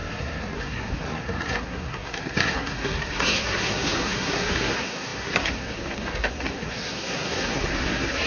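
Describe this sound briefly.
Scooter rolling along the wooden pier deck: a steady low rumble with a faint steady hum and many small rattling clicks as it crosses the boards.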